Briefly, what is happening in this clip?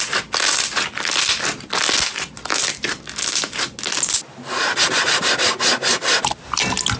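Slime being squeezed and kneaded by hand, close-miked: a dense run of sticky crackling clicks.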